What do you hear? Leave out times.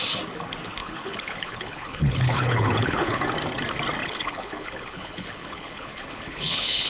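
Scuba diver breathing through a regulator underwater.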